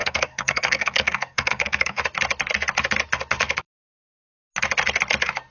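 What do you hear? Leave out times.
Computer keyboard typing.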